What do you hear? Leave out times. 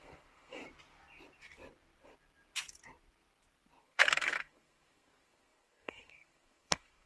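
Irregular footsteps, scuffs and knocks as someone walks up concrete steps with a handheld camera.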